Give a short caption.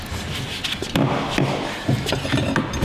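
A metal pry tool levering and scraping against a high-security front door handle and the door face, making irregular sharp metallic knocks and scrapes.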